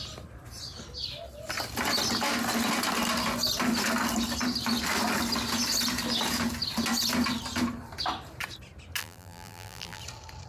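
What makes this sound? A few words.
bird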